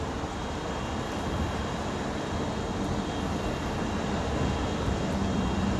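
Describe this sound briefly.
A container freight train departing and rolling past, its wagons running on the rails in a steady rumble that grows gradually louder.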